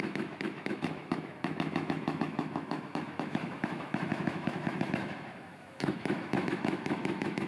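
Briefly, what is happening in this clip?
Fireworks display: a dense barrage of rapid bangs and crackling from shells rising and bursting.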